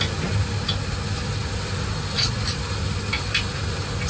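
A few short, sharp metallic clicks from a wrench working the upper nut of a car's front stabilizer (sway-bar) link, spaced unevenly. The loudest is a quick double click near the end.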